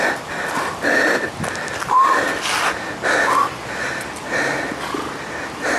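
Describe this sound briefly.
A man breathing hard under the load of a 25 kg sandbag during walking lunges.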